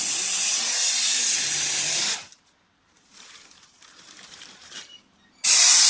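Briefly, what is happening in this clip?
Bonitec Handy Stripper Eco, a handheld pneumatic stripping tool, running with a loud steady hiss of compressed air as it knocks die-cut waste out of a stack of sheets.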